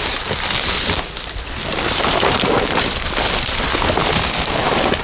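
Brushing and walking through dense, dry undergrowth: leaves, twigs and branches scrape and crackle against clothing and gear in a continuous, busy rustle, with many small snaps.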